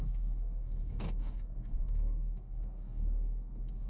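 Car engine idling, a steady low rumble heard from inside the cabin. A few faint clicks and one brief sharper sound about a second in ride over it.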